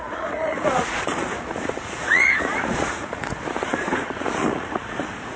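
Irregular crunching and scraping in packed snow, with a child's short high squeal about two seconds in and children's voices in the background.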